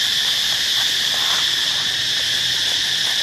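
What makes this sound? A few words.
insects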